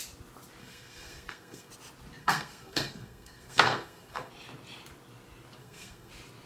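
Plastic tempera paint bottle being handled: a small click under half a second in, then four sharp knocks and squelches between about two and a half and four and a half seconds in as the bottle is shaken upside down and squeezed.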